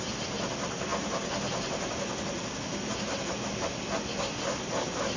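Soft 8B graphite pencil shading on sketchpad paper: faint, quick scratching strokes that are clearer in the second half.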